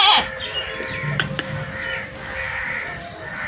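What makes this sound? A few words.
goat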